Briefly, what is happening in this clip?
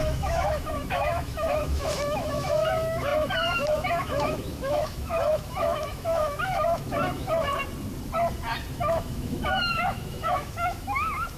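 A pack of beagles baying as they run a rabbit's track.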